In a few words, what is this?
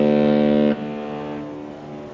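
ship horn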